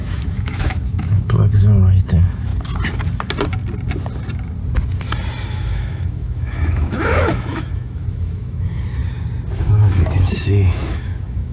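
Sharp plastic clicks and knocks as a robot vacuum's plastic charging dock is handled and set down, over a steady low hum. Short stretches of indistinct voice come in and out.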